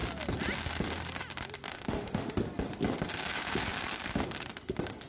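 Fireworks going off in quick succession: rapid crackling pops and bangs from aerial shells bursting overhead, over the steady hiss of a ground fountain firework spraying sparks. The pops thin out briefly about five seconds in, then pick up again.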